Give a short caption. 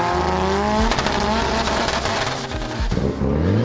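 Mitsubishi Lancer Evolution's turbocharged four-cylinder engine revved hard again and again while parked, its pitch climbing and falling several times.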